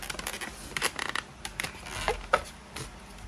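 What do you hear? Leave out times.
Hands handling and rubbing an inflated latex balloon animal, giving irregular short rubbing and scraping noises with a few sharp clicks.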